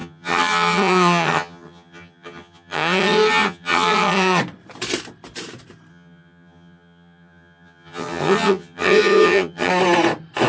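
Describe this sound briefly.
Hand saw cutting wood in three runs of back-and-forth strokes, each stroke rising and falling in pitch.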